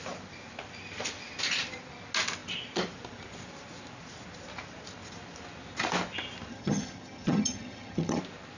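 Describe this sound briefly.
Irregular clicks and clatter of multimeter test leads, probes and wires being handled on a metal workbench.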